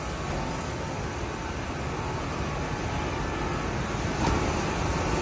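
Low, steady rumble of vehicle engines and road traffic, growing slightly louder toward the end, with a faint click about four seconds in.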